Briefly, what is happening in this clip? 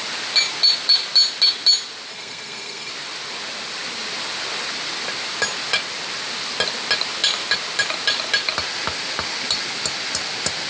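Steel knife blade striking wire laid on a claw hammer's head used as an anvil, shaping wire into a fishhook: clusters of sharp, ringing metallic clinks.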